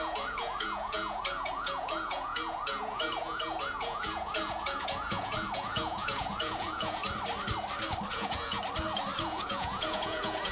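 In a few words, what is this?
siren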